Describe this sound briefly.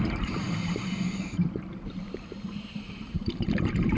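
Scuba diver breathing through a regulator underwater.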